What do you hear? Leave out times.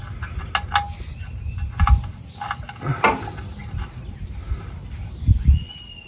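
Scattered metallic clicks and knocks from a ratchet and socket tightening an oil drain plug back into the oil pan, with two louder knocks.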